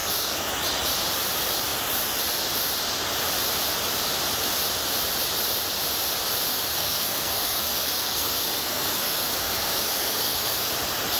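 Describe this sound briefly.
Steady, loud hiss like static or white noise, spread evenly from low to very high pitch, with no speech over it.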